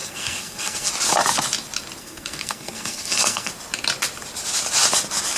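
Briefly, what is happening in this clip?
Paper banknotes being counted by hand.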